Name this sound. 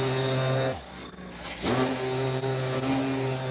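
leaf blower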